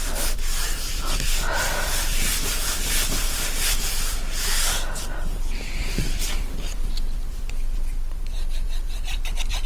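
Hands rubbing and pressing down on cardstock, paper scraping against paper on a work table. It comes in two spells of repeated strokes, the second with a faint rapid fluttering texture.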